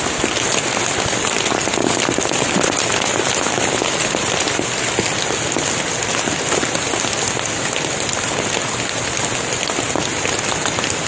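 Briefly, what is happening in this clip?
Rain falling on forest foliage and leaf litter: a steady patter with many separate drops tapping irregularly on the leaves.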